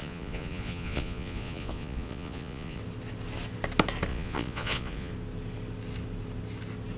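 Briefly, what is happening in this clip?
Hands handling paper envelopes and binding thread: scattered light rustles, scrapes and small clicks and taps, over a steady low hum.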